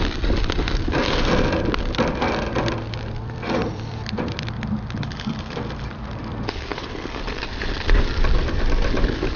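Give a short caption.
Gizzard shad grilling in a wire basket over a charcoal fire: a steady sizzle with many sharp crackles and pops as fat drips onto the coals.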